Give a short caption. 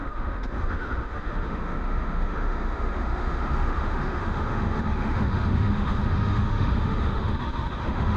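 Racing kart engine at racing speed, heard from on board, its pitch climbing several times as it accelerates out of the corners and along the straights.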